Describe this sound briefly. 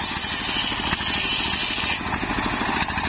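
Stationary single-cylinder diesel engine running steadily, driving a large belt-driven circular saw blade on a homemade sawmill table that cuts waru wood.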